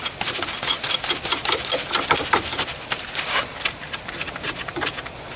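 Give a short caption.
Light metallic clicks and clinks as a slide-hammer hub puller is fitted to a car's rear wheel hub and its nuts are turned by hand.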